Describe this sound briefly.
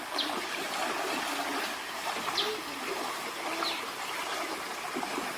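Shallow rocky stream running, with splashing as people wade through the water.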